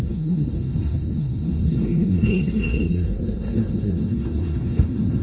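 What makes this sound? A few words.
bird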